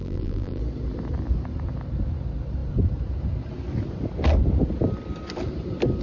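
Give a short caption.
Audi A6 2.0 TDI four-cylinder diesel engine idling steadily.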